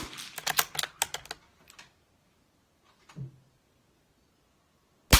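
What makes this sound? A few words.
rifle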